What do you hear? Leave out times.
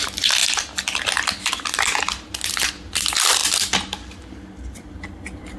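Foil wrapper of a Magic.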